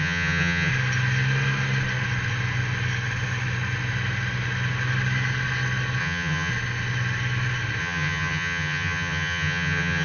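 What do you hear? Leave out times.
Snowmobile engine running steadily while riding over snow.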